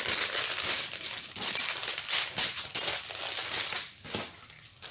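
Small plastic packets of diamond painting drills crinkling and rustling as they are handled, with the rustling dying away near the end.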